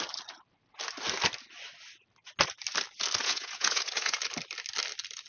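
Clear plastic packaging bag crinkling and rustling in the hands, in irregular bursts, with one sharp click about two seconds in.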